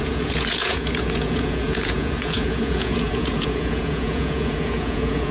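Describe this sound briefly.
Foil Pokémon booster-pack wrapper crinkling and cards rustling as a pack is opened by hand.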